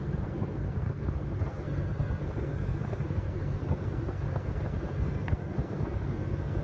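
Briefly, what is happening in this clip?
Steady drone of a high-speed passenger boat's engines running at cruising speed, with water rushing along the hull and a thin, steady high whine.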